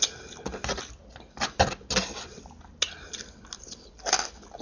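Eating sounds up close: a plastic fork clicking and scraping in a takeout container, with chewing between the clicks.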